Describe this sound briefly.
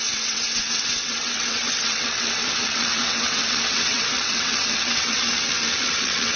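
Band sawmill sawing lengthwise through a teak log on its rail carriage: a steady, loud cutting noise of the blade in the wood, with the machine's motor running.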